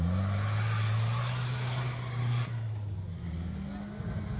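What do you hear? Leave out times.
4x4 off-road vehicles' engines revving hard through deep mud and slush, the engine pitch rising and falling again and again as the wheels spin and throw up mud.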